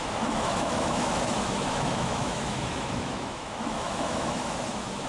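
Waves washing onto a shore with wind: a steady rushing that swells and eases slowly.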